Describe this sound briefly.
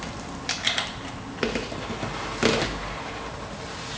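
Small metal parts (threaded rod, nuts, ring magnet) being fitted into the base of a hard plastic tub by hand: scattered clicks, taps and clinks of metal against plastic.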